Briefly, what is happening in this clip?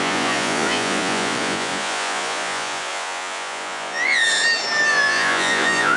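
Ocean surf breaking and washing up a pebble beach in a steady rush.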